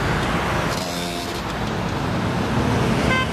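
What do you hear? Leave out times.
A stream of cars passing close by, engines and tyre noise rising and falling as each goes past.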